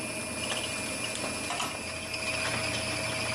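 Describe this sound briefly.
Automatic honeycomb uncapping machine running with a steady hum and whine as frames pass through it.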